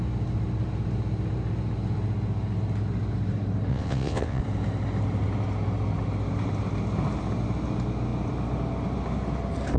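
Steady drone inside a moving 2011 Orion VII 3G transit bus, its Cummins ISL9 diesel engine and road noise holding an even pitch, with a short click about four seconds in.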